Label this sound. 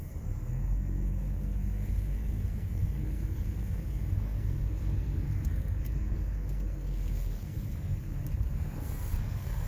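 car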